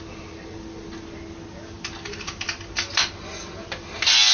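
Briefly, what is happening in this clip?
A few light handling clicks.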